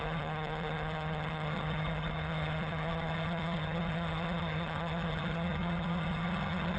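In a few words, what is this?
race car engine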